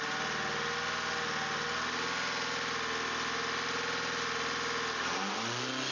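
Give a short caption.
Turbocharged diesel engine with straight exhaust stacks, held at high revs.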